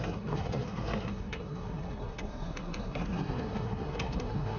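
Car engine running steadily while driving on a rough dirt road, heard from inside the cabin, with many sharp clicks and rattles.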